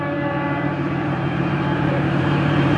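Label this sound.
ship engine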